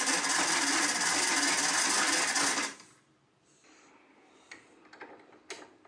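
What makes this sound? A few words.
hand crank gears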